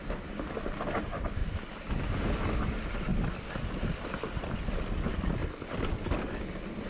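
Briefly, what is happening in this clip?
Mountain bike being ridden down a rough trail: tyres over dirt and stones, with the bike clattering in many short knocks and wind buffeting the microphone.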